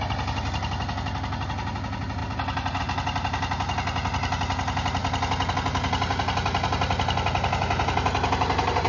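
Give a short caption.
Kirloskar Mega T15 power tiller's single-cylinder diesel engine running under load while tilling soil, a rapid, even chugging.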